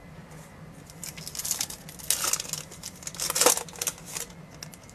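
Foil wrapper of a 2021 Bowman trading-card pack being torn open and crinkled by hand, a run of crackling rustles starting about a second in and ending shortly before the close, loudest near the end of the run.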